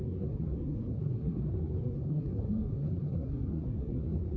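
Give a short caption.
Steady cabin noise of a jet airliner on descent: engine and airflow rumble heard from inside the cabin, with a faint steady hum running through it.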